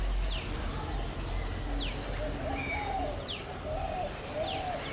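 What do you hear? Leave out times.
Wild birds calling.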